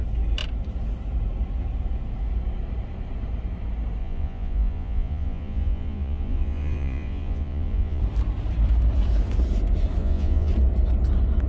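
A car driving, heard from inside the cabin: a steady low road and engine rumble that grows somewhat louder after about eight seconds.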